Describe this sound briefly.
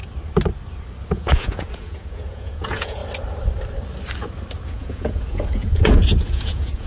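Keys and a flip-key fob jangling in hand.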